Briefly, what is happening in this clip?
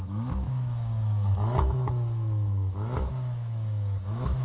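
Volkswagen Golf R Mk7's 2.0-litre turbocharged four-cylinder, heard through an Armytrix stainless-steel valved catback exhaust, revved repeatedly with the car standing still. A run of quick throttle blips comes first, each a sharp rise in pitch and a slower fall.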